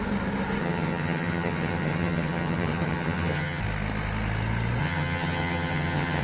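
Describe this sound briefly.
Diesel tractor engines, a Swaraj 843 XM among them, running at a steady speed.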